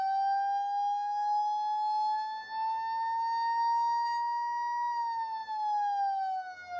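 Federal Signal Model 28 electromechanical siren wailing on the attack signal: its pitch climbs slowly to a peak about five seconds in, then starts to wind down.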